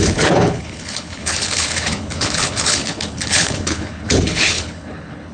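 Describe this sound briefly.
Paper and plastic packaging of a credit card mailer rustling and crinkling as it is handled and opened, in several short bursts.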